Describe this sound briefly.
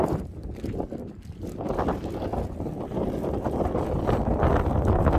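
Wind buffeting a handheld phone microphone outdoors, with footsteps and rustling through dry stubble. The noise swells and dips unevenly throughout.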